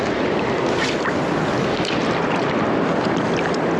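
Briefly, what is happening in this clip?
Steady rush of wind and choppy water lapping, with a few short faint ticks.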